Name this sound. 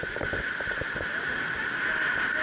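ocean surf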